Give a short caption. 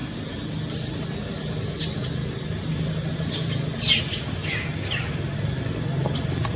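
Baby long-tailed macaque screaming over and over, a string of shrill, short cries that bend in pitch.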